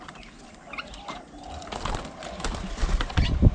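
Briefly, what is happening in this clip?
Birds at a feeding table calling, with scattered short chirps and whistles.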